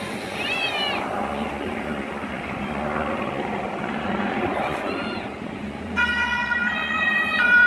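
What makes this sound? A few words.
siren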